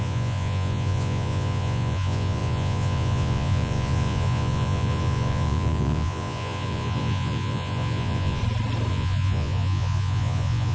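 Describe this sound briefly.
A motor vehicle's engine and road noise while driving.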